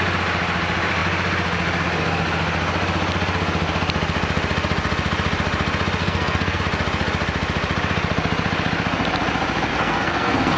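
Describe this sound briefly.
Honda CB300F's 286 cc single-cylinder engine idling steadily through its stock exhaust.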